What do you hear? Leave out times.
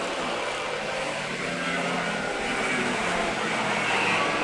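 Racing kart engines running at speed during a race, their pitch wavering up and down over a steady rush of noise.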